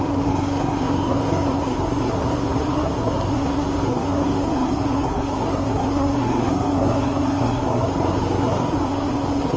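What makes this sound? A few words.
lawn mower engine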